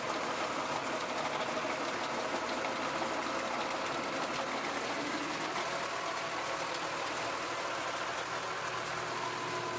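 Tractor engine running steadily while its rear-mounted rotavator works the ground.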